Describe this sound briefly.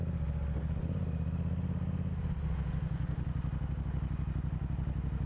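Yamaha XSR700's parallel-twin engine, breathing through a Yoshimura R77 carbon exhaust, running at low revs.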